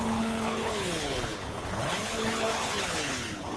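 Chainsaw engine running at a high steady pitch, then revved down and back up several times.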